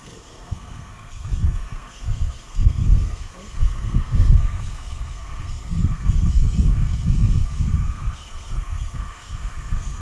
Johannesvorstadt, Erfurt, Deutschland - Die Nachtwanderer - Industrierohre
industrial pipes...walking and talking through the night...finding places and sounds...
wondering...remembering...